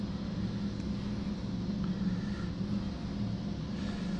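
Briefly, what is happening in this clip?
Orthopaedic power drill boring across a greyhound's tarsal bones through a drill guide, the pilot hole for a 2.4 mm positional screw.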